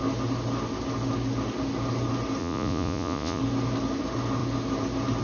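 Steady low mechanical hum, like a kitchen fan or appliance running, with one faint tick about three seconds in.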